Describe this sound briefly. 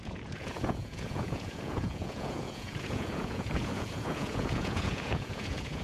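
Mountain bike ridden fast down a wet dirt singletrack: wind rushing over the camera microphone and tyres rolling on the trail, with irregular knocks and rattles from the bike over the bumps.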